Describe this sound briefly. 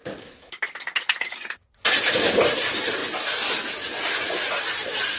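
A toy blaster shooting at a stacked pyramid of paper cups: an irregular run of sharp clicks and knocks with a quick rattling flurry as cups are hit and tumble.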